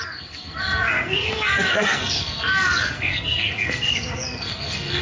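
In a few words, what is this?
birds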